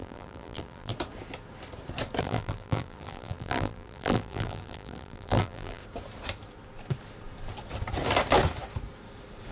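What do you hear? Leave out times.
A cardboard shipping box being opened by hand: scattered knocks and key clinks with tearing of tape and cardboard.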